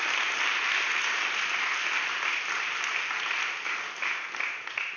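Audience applauding, a steady dense clapping that tapers off near the end.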